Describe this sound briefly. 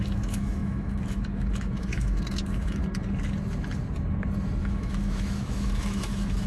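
Paper taco wrappers rustling and crinkling in repeated bursts, with the crunch of hard-shell tacos being bitten and chewed, over a steady low hum of the car cabin.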